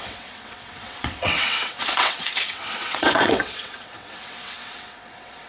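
Plastic and metal keyboard-stand parts being handled: a few clacks and rustling scrapes, loudest at about three and a half seconds in.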